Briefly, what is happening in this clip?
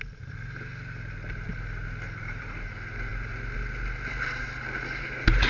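2007 Ski-Doo Legend Touring V-800 snowmobile with its four-stroke V-twin running as it travels over snow: a steady low hum with a whine that builds gradually.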